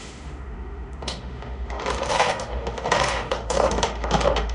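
Screwdrivers and metal bobbins clinking and rattling in a plastic accessory drawer as they are handled, starting about a second in as a run of short clicks.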